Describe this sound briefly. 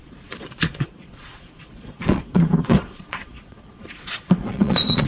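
Refrigerator drawers and shelves being handled.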